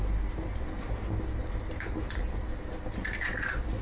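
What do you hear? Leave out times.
An egg cracked against the rim of a stainless steel mixing bowl.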